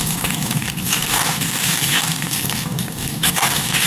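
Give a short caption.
Hands squeezing and crumbling a soft, wet gray concrete block into a basin of water: gritty crunching and crackling.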